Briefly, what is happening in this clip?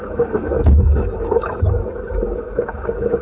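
Muffled underwater sound picked up by a submerged camera.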